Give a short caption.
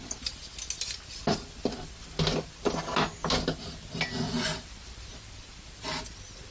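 Hands assembling a carbon-fibre quadcopter frame: irregular clicks, taps and rubbing as the frame parts, small screws and hand tools are handled and set down, with a few sharper knocks.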